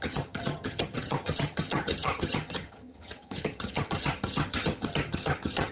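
A deck of oracle cards being shuffled by hand: quick, close-set card slaps and flicks, with a short pause about two and a half seconds in.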